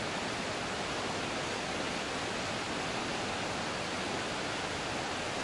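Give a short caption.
Waterfall pouring into a rock pool, a steady rush of falling water together with the stream running over stones below it.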